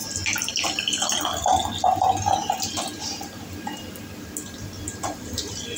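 Milk tea poured from a pan through a mesh tea strainer into a cup: faint trickling and splashing of liquid starting about half a second in and lasting about two and a half seconds, with a slight rising pitch.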